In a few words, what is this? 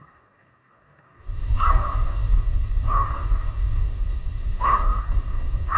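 bird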